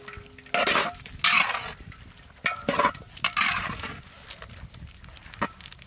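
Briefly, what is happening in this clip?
Metal spatula scraping against a large iron wok in repeated strokes as chicken feet in curry paste are stirred.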